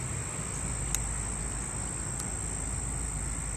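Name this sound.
crickets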